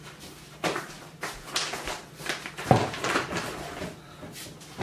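Handling noise of a person coming in with a shopping bag: the bag rustling, footsteps, and a string of short knocks as it is brought to a table and set down, the loudest a dull thump about three seconds in.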